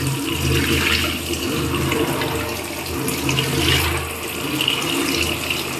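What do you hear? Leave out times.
Tap water streaming from the inlet of an LG top-load fully automatic washing machine into its tub and splashing onto wet laundry as the machine fills. A steady splashing hiss.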